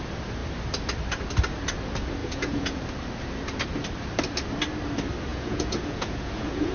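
Lab Gruppen E Series power amplifiers switching on from standby: a string of about twenty sharp, irregular clicks over some five seconds as the units power up.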